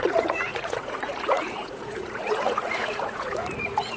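Water trickling and dripping in small, quick plinks as a long-handled mesh dip net is moved through shallow lake water beside a kayak.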